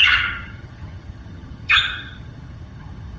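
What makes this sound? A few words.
budgerigar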